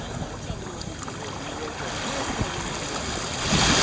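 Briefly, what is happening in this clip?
Small waves washing up a sandy beach, with wind buffeting the microphone.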